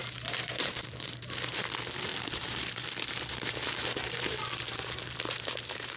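Thin plastic bread bag crinkling and crackling as it is handled and pulled open, a continuous run of sharp crackles, loudest about half a second in.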